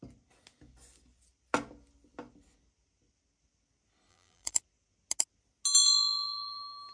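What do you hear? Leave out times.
Hand-tool handling on a metal table-saw top: scattered knocks and clicks as a wooden block and small tools are picked up and set down, faint scratching as the wood is marked out.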